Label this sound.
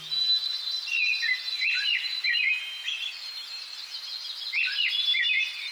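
bird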